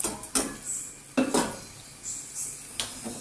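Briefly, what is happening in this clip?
Scattered knocks and clinks of kitchenware on a gas stove: a metal kettle set down on the burner grate and utensils tapping against pots. There are about half a dozen separate knocks.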